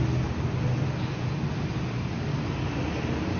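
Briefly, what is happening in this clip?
Street traffic: motorcycles and cars passing, a steady mix of engine hum and road noise.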